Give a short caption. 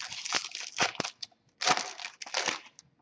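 A 2014-15 Fleer Showcase hockey card pack being torn open, its wrapper crinkling.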